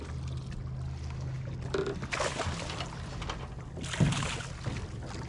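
Yamaha outboard motor running with a steady low hum, while a hooked leopard shark splashes at the surface beside the boat twice, about two and four seconds in.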